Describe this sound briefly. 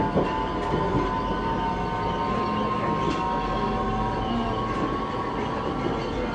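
Budapest M2 metro train running, with a steady rumble of wheels and motors. A high whine slowly falls in pitch, and there are a few sharp clicks of the wheels over rail joints.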